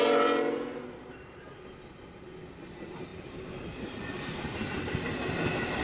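A CSX freight locomotive's horn chord ends about half a second in. Then the train's intermodal and autorack cars roll past with a rumble and wheel clatter on the rails that grows steadily louder.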